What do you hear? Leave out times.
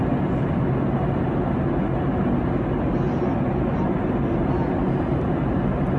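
Steady airliner cabin noise in flight.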